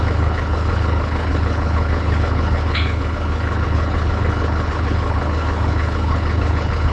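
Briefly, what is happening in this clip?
Case 830 tractor engine idling steadily.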